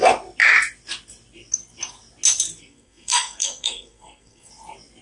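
A string of short kitchenware clinks and taps, a spoon and containers knocking, as salt is added to a mixer-grinder jar. The loudest comes under a second in.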